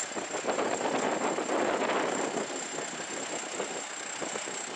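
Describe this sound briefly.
Caterpillar D7 crawler bulldozer running, its diesel engine and steel tracks giving a dense, steady machine noise.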